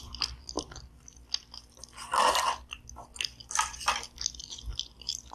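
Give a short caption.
Chewing and biting into a burger, a run of short, crisp crunches.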